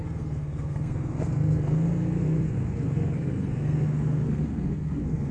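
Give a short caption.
Small motorcycle engine running steadily while riding slowly, with a car engine ahead.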